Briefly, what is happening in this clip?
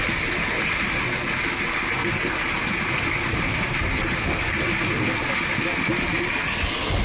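Climbing perch (koi) fingerlings splashing and flapping in a shallow metal basin of water as a hand stirs and scoops them.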